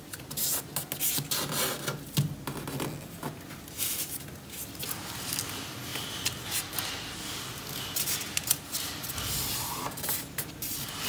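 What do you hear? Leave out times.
A sheet of origami paper being folded and creased by hand: faint, scattered crinkles and rustles of the paper.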